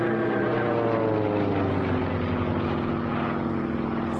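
A Yakovlev Yak-55 aerobatic plane's nine-cylinder M-14P radial engine and propeller running overhead. The pitch falls over the first two seconds, then holds steady.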